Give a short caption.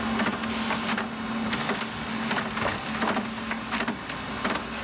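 Office printer printing, with pages feeding out one after another: a steady hum with many sharp clicks from the paper feed.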